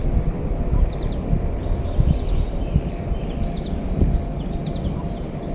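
A small bird calling in short clusters of two to four quick high chirps, repeated about every second, over a steady faint high hiss and irregular low rumbling.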